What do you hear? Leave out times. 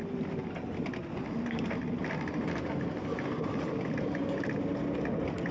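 Bus engine and road noise heard from inside the moving bus: a steady low drone whose note drifts slightly up and down.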